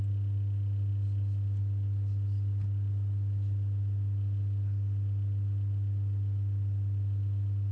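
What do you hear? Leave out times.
A loud, steady low hum that does not change, with fainter higher tones above it.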